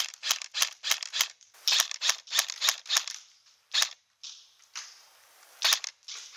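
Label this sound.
airsoft gun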